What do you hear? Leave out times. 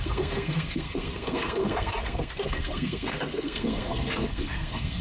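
Sea water sloshing and slapping against the hull of a small drifting boat, with a steady low rumble and irregular sharp slaps and knocks.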